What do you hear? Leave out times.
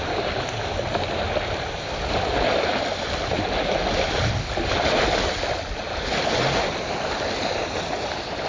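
Small waves lapping and washing onto a sandy beach, with wind rumbling on the microphone.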